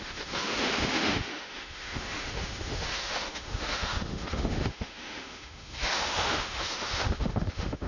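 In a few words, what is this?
snowboard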